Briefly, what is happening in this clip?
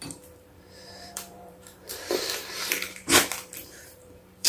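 Cooked crab being eaten by hand: shell cracking and peeling, meat pulled apart, chewing and lip-smacking, in short scattered bursts.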